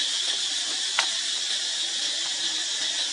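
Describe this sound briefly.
A steady high-pitched hiss-like drone.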